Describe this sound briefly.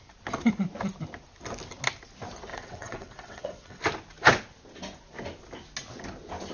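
Dog gnawing on a bone: irregular sharp clicks and knocks of teeth and bone.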